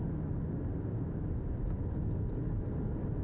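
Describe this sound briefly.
Steady road and engine noise inside a moving car's cabin, a low rumble.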